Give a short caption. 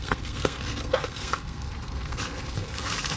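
Plastic fish-shipping bags crinkling and rustling as they are handled and unwrapped.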